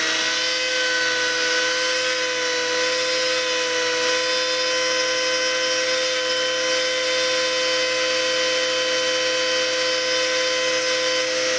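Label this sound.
rotary tool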